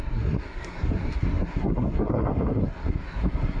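Strong wind buffeting the microphone, a gusty rumble that rises and falls in level.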